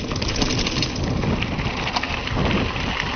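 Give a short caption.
Mountain bike descending a dirt singletrack fast: tyres rumbling on the dirt and the bike rattling and knocking over bumps, under heavy wind noise on the microphone.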